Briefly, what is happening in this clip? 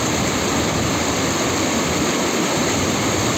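Fast mountain river rushing over rocks and rapids: a loud, steady wash of flowing water.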